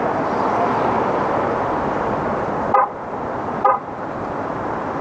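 Two short car-horn toots a little under a second apart, over steady road noise.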